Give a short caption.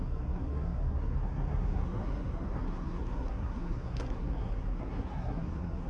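Steady rushing noise of a bicycle riding along a busy city street: wind and road rumble on the microphone mixed with passing car traffic.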